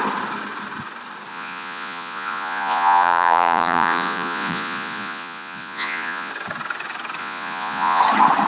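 Bell Boeing V-22 Osprey tiltrotor taxiing, its twin turboshaft engines and proprotors running. The sound swells and fades about every four to five seconds. There is a single sharp click about six seconds in.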